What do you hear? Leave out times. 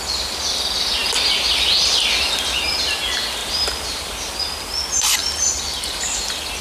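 Woodland birdsong: several small birds chirping and trilling in the trees.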